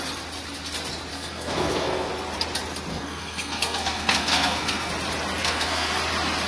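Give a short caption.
Scrap-metal processing line machinery running: a steady motor hum under broad mechanical noise, with scattered metallic clicks and rattles.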